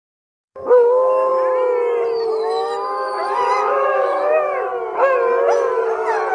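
Several wolves howling together in a chorus, starting abruptly about half a second in. Many long howls at different pitches overlap, gliding up and down.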